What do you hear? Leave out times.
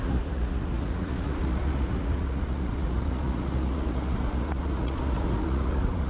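Steady wind rush on a riding cyclist's camera microphone, mixed with the hiss of car traffic on a wet road.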